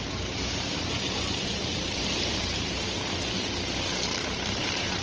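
Stoxkart racing engines running at speed round the oval, a loud, steady drone with no break.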